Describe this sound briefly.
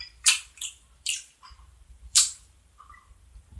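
A person chewing a soft, sour gummy candy (a Sour Patch Kid) with the mouth closed: about five short, sharp, wet mouth noises at uneven intervals.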